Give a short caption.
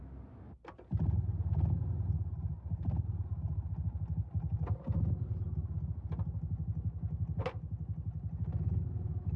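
Single-cylinder BMW R24 motorcycle engine being kick-started.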